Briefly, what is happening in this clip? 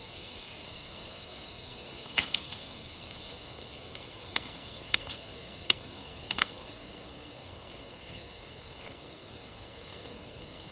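Steady high-pitched outdoor hiss with about a dozen sharp snaps and clicks scattered through it.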